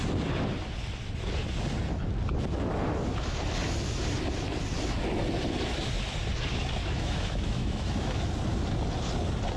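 Wind rushing over the microphone of a snowboarder's carried camera while riding, mixed with the snowboard's base and edges scraping over soft, slushy snow; a steady, even noise with no breaks.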